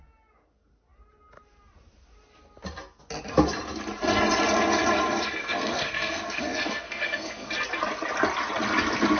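1991 Kilgore Alpha toilet flushing. A click comes about two and a half seconds in, then a loud rushing swirl as the bowl empties, fading toward the end, with a sharp knock shortly before the end.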